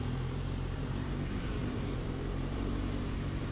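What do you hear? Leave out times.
Polaris Sportsman ATV engine running under way.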